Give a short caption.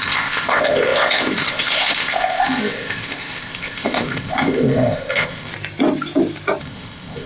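Paneer cubes sizzling faintly in butter in a kadai, while a metal perforated skimmer scrapes and taps against the pan.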